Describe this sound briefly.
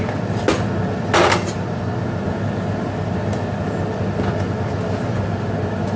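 Metal tongs knocking and clattering against a flat iron griddle and a steel plate, a handful of sharp knocks spread out, over a steady low hum.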